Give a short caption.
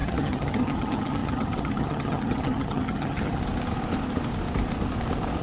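KTM two-stroke dirt bike engine running steadily at low revs, its pitch staying fairly even throughout.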